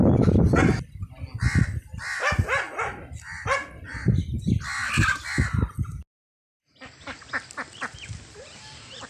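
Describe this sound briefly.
Free-range poultry calling, with choppy low rumbling noise.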